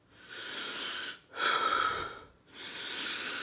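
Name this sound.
breathing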